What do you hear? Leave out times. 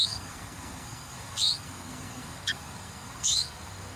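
Small songbird calls.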